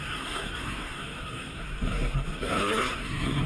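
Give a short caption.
KTM 200 EXC two-stroke dirt bike engine revving up and down over and over as the rider works the throttle and gears along a trail.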